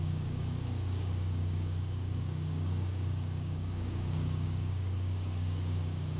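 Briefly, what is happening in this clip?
Charter fishing boat's engines running at cruising speed.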